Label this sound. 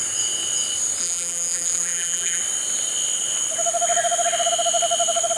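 owl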